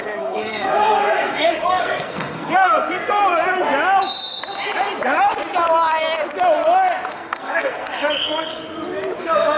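Several voices shouting in a large gym hall during a wrestling bout, overlapping throughout. A short, steady high-pitched tone sounds about halfway through.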